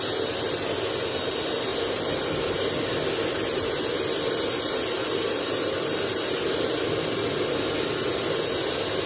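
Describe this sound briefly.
Electric paint spray gun running steadily, spraying cooking oil onto a smoker's grates and chamber to season them. Its steady hiss runs throughout.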